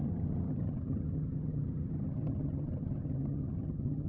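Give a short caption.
Triumph Scrambler 1200 XC's 1200 cc parallel-twin engine heard from the rider's seat in city traffic.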